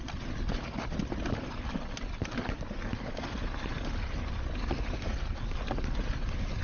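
Handling noise from a clip-on microphone dangling loose off a coat while riding an off-road mobility scooter over a rough trail: a steady low rumble with rubbing and frequent irregular knocks.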